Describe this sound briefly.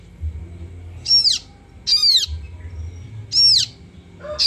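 Kaso-kaso chicks calling.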